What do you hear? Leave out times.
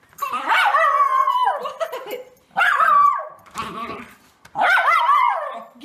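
Miniature schnauzer growling and barking in play over a ball, in many short vocal bursts that bend up and down in pitch, with brief pauses between them.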